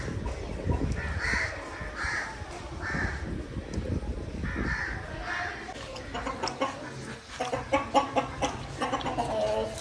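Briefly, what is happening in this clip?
Chickens clucking on and off.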